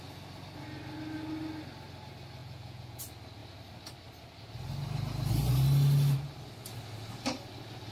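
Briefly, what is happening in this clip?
Heavy construction machinery working: diesel engines running.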